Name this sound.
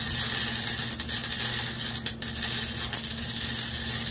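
welder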